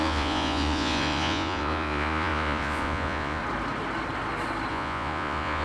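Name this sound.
truck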